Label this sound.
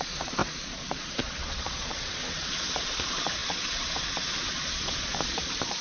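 fountain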